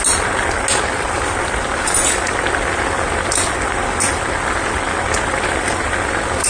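Salted water with potato pieces at a rolling boil in a pan, bubbling steadily. A metal spoon clinks against the pan several times while it stirs and lifts out a piece to test doneness.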